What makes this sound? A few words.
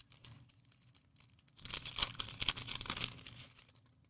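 card pack wrapper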